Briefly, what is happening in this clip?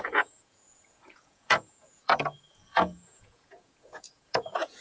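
A long bamboo pole plunging into the river and being pulled out to push a bamboo raft along.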